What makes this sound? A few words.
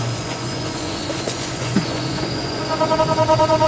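tattoo machine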